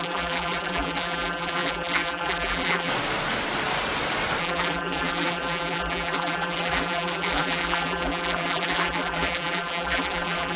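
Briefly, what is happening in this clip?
Steady rain, an even hiss that never lets up.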